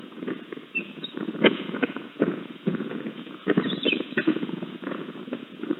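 Crackling and rustling in a stick nest as an eastern osprey tears fish and feeds its chicks: a run of small clicks with one sharper click a little under two seconds in, and a few faint high squeaks.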